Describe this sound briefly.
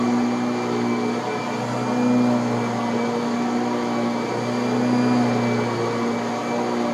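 Upright vacuum cleaner running while pushed back and forth over carpet.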